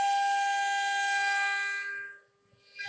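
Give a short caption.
Short hissing bursts that start and stop irregularly.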